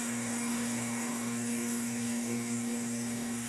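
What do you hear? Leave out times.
Vacuum motor of a vacuum-forming machine running steadily, drawing the heated plastic sheet down over the mold.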